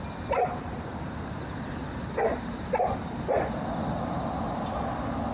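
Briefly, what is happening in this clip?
A dog barking.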